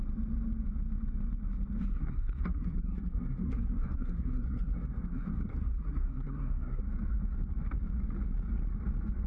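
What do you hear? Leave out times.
Steady wind rush and road noise on a bicycle-mounted action camera as the bike descends a paved road, heavy in the low end, with a few faint clicks from the bike.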